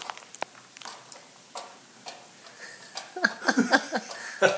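Scattered light clicks and taps from face-paint pots and a brush being handled, followed about three seconds in by quiet, wordless voices.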